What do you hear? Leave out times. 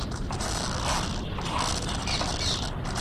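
Low, steady background noise (room tone and microphone hiss) with a few faint, soft indistinct sounds.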